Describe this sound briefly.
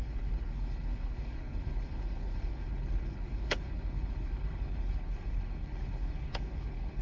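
Steady low road and engine rumble heard from inside a pickup truck's cab while driving, with three faint clicks spread through it.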